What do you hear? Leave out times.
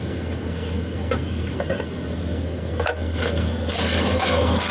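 Scoop scraping and knocking on a steel tile mould: a few sharp clicks over a low hum.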